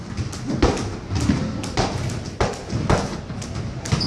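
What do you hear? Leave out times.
Gloved punches landing on a hanging heavy bag in quick, irregular flurries of thuds, in a large echoing gym hall.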